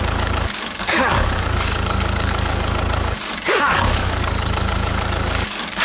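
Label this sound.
tractor engine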